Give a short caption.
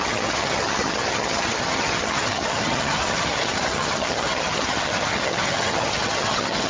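Irrigation water running along a concrete channel and pouring over a small concrete spillway.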